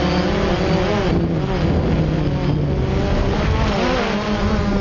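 DJI Phantom quadcopter's motors and propellers buzzing, their pitch rising and falling as the motor speeds change in flight.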